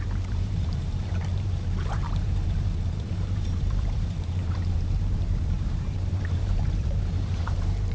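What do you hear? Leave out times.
Steady low rumble of wind buffeting the microphone.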